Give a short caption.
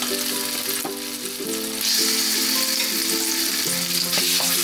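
Red curry paste sizzling in hot oil in a metal wok, stirred and scraped with a metal spoon that clicks and taps against the pan again and again.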